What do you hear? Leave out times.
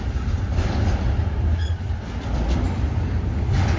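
Norfolk Southern double-stack intermodal freight train's well cars rolling past close by: a steady heavy rumble of steel wheels on rail, with irregular clacks as the wheels cross rail joints.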